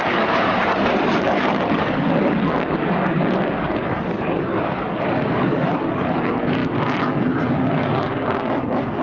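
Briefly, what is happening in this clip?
Jet aircraft engine noise, loud and steady, as a single jet flies a display overhead.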